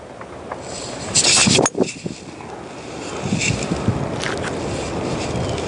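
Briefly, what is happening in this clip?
A golf swing.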